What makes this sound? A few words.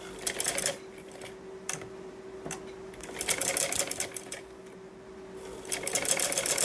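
sewing machine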